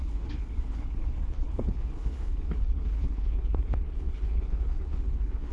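Steady low rumble of a ferry's engines heard inside a passenger cabin, with a few light clicks and rustles from a paper and plastic food wrapping being handled.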